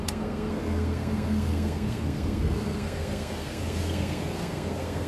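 Steady low machine hum, like an engine running, with one sharp click less than half a second in.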